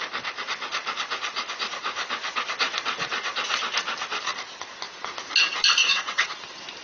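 Bernese Mountain Dog panting rapidly and steadily, about four or five breaths a second, then easing off. About five and a half seconds in, a fork and knife clink sharply twice as they are picked up from the plate.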